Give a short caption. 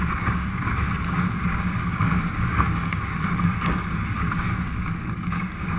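Steady rushing of water and wind around an ocean ski being paddled through heavy swell in pouring rain, with many small ticks scattered through it.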